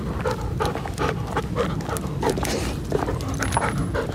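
A dog panting faintly in quick, regular breaths while walking on a leash.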